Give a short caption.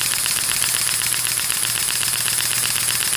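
Single-cylinder model steam engine, hand-machined to Elmer Verberg plans, running fast: a rapid, even clatter of exhaust beats over a steady hiss.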